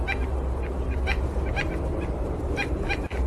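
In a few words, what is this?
toucan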